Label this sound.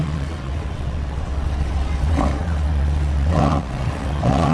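car exhaust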